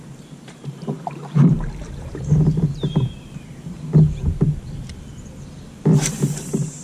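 Kayak paddling: a paddle dipping and splashing in the water in uneven strokes, with knocks against the kayak, the sharpest, hissiest splash near the end.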